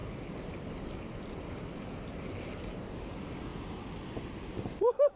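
Steady rush of flowing spillway water and wind on the microphone, with a faint steady high-pitched whine over it. Near the end, a voice makes four short high-pitched calls.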